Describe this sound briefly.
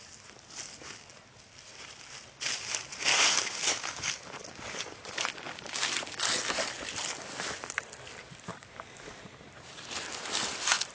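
Footsteps crunching and scuffing through dry fallen leaves.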